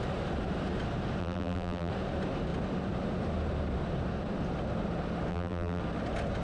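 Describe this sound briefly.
A car driving steadily, its engine and tyre noise running as an even, unbroken rumble.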